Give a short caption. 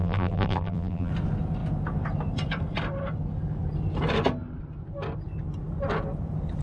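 Heavy diesel truck engine idling steadily.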